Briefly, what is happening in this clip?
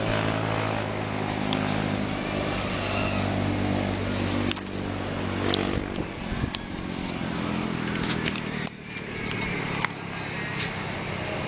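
Motorcycle and other vehicle engines on a road below, a steady low drone that swells and fades as they pass.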